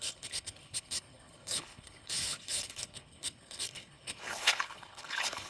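Shallow water sloshing and dripping as a mesh net frog trap is handled and lifted. It is faint at first and grows louder about four seconds in, with one sharp splash.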